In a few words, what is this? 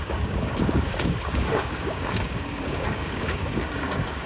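swimming splashes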